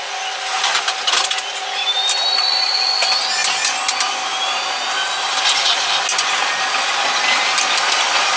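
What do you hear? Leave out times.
Metro train running along the track, heard from the driver's cab, with many sharp clicks and squeals over a steady running noise.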